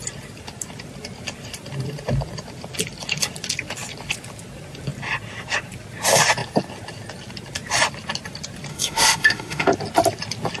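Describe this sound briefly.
Close-up eating sounds: chewing.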